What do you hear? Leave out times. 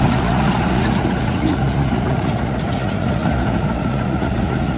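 Heavy diesel earthmoving machinery running steadily, a low engine drone with a thin steady whine above it.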